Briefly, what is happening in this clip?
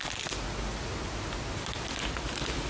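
Thin plastic wrapping of a McDonald's toy crinkling as a squirrel monkey picks and tugs at it to unwrap it, in bursts of rapid crackling.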